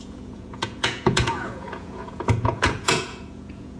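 A tilt-head stand mixer being unlocked and its head lifted up off the bowl: a string of sharp clicks and knocks, the loudest about three seconds in.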